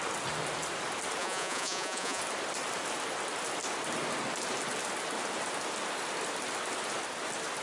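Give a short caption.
Gentle, steady rain falling with no thunder: an even hiss of many drops, with a few sharper drop ticks standing out now and then.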